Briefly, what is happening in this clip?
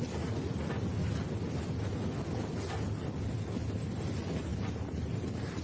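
Moving train rumbling steadily along the track, with wind buffeting the microphone; faint clicks come through now and then.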